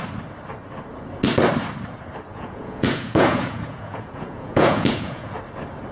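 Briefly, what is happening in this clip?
Fireworks cake, a battery of nineteen 1.2-inch tubes, firing shot after shot.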